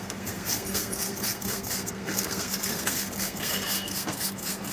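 Plastic window-tint film rustling and crackling as it is handled against wet car window glass, with the hiss of a trigger spray bottle misting water onto it about four seconds in. A steady low hum runs underneath.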